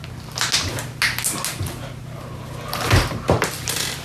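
Scattered sharp clicks and pops from thick white mochi slime being kneaded and stretched by hand, air pockets popping as it is worked. The loudest pop comes a little past three seconds in.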